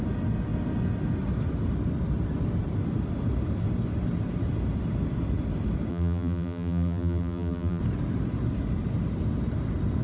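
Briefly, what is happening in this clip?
Boeing 737 cabin noise heard from inside at a window seat during the landing approach: a steady low rumble of the twin jet engines and the airflow over the wing, with its flaps extended.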